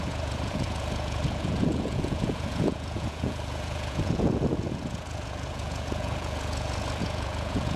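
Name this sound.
aircraft engine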